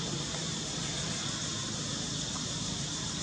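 Steady outdoor background noise, a constant rumble and hiss with no distinct events.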